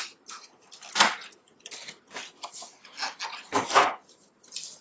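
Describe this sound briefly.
Irregular crinkles and clicks of plastic packaging and small plastic parts being handled.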